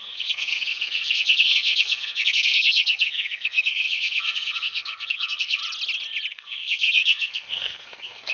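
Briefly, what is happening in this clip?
A flock of common redpolls twittering and chattering continuously in dense, rapid, overlapping calls.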